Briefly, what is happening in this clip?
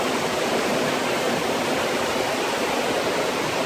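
Fast mountain river rushing over boulders and rapids: a steady, loud wash of white water.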